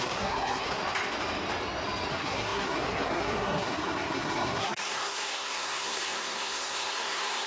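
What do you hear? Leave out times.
Roller coaster mine train rumbling and clattering along its steel track.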